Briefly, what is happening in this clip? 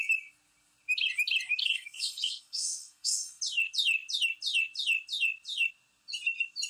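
Backyard songbirds chirping.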